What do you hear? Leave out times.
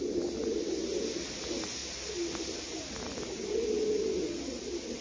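Domestic pigeons cooing steadily, several overlapping coos running on without a break, with a few short bursts of noise in between.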